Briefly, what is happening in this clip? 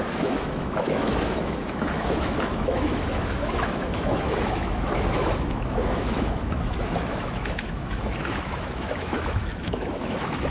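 Shallow river water splashing and lapping close to the microphone as it moves downstream.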